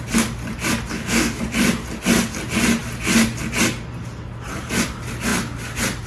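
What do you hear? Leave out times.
Half an onion being grated on a metal cheese grater.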